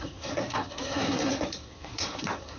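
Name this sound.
sewing machine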